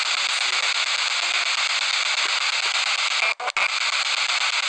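P-SB7 spirit box sweeping through radio stations over an external speaker: a steady loud static hiss that cuts out twice for an instant about three and a half seconds in.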